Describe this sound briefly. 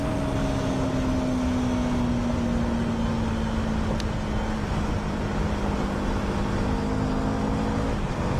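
KTM Duke's single-cylinder engine running under way at rising road speed, its note dipping and climbing several times with throttle and gear changes, over heavy wind rush on the microphone.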